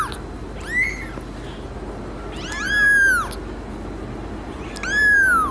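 Small kitten mewing: four high mews, each rising then falling in pitch, spaced one to two seconds apart, the second short and faint.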